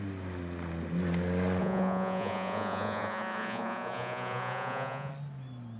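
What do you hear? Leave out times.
Suzuki Swift rally car's engine revving hard on a special stage, its pitch climbing through each gear and dropping at each shift or lift, over several short passes cut together with abrupt breaks between them.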